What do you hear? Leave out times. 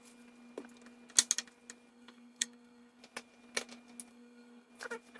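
Scattered light clicks and taps from raw chicken thighs being handled and seasoned, over a faint steady hum.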